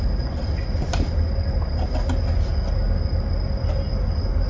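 Crickets trilling steadily over a low rumble of wind on the microphone, with a faint click about a second in.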